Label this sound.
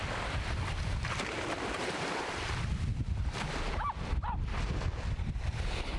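wind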